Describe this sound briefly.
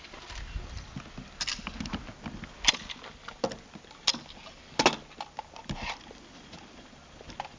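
Rifle shots from Kalashnikov-pattern rifles, fired one at a time by several prone shooters along the firing line.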